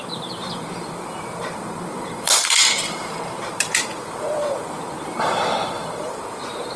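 A single shot from an ASG Schofield 6-inch CO2 pellet revolver about two seconds in: a sharp crack, then a quick metallic rattle as the pellet strikes the top tin can. About a second later come two light knocks as the can falls off the stack.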